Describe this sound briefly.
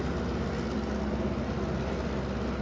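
Diesel locomotive of the Lehigh Gorge Scenic Railroad train running steadily, a constant low engine hum under a broad even noise.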